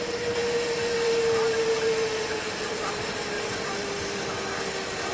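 A vehicle on the move: steady road and engine noise with a droning tone that slowly drops in pitch.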